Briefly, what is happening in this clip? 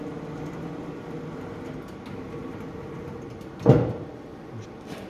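Metal enclosure of a fiber laser marking machine being handled.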